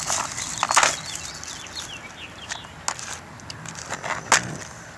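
Plastic shrink-wrap on a Blu-ray case crinkling and tearing as it is cut and pulled off, with scattered crackles and two sharp snaps, about a second in and near the end.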